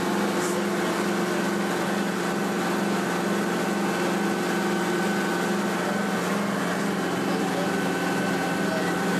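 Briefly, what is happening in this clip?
Hughes 300 helicopter in flight, heard from inside the cabin: the steady drone of its four-cylinder piston engine and rotors, loud and unchanging.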